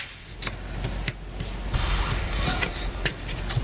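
Cardboard jigsaw puzzle pieces being handled and pressed into a frame tray, making a scatter of light, separate ticks and taps, about half a dozen in four seconds.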